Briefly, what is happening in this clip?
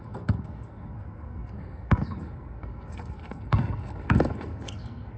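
Basketball bouncing on an asphalt court: a handful of sharp, unevenly spaced bounces as a player dribbles and drives to the hoop.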